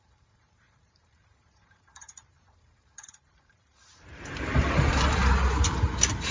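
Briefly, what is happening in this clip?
Hand-tool work on a truck's frame: a few sharp metallic clicks of a socket on the fuel pump mounting nuts.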